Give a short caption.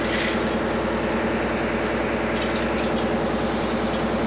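Heavy machinery running steadily and loudly: a fast, even throb over a strong, constant hum.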